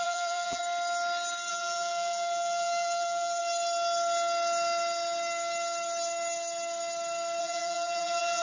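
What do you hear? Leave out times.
Cobra 2208 2000kV brushless motor spinning a 6x4.5 propeller at full throttle on 4S: a loud, steady, high-pitched electric whine over the rush of the prop. It is drawing about 23 amps, roughly double its 12 A ESC's rating.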